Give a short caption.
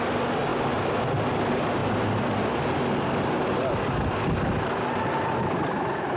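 Wild mouse roller coaster car being pulled up its lift hill: a loud, steady mechanical running noise with no breaks, and faint voices now and then.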